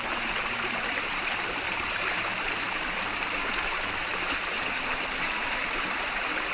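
Shallow stream flowing over stones: a steady rush of running water.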